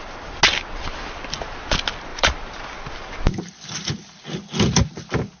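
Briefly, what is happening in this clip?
Fiskars X5 hatchet chopping small logs of split wood.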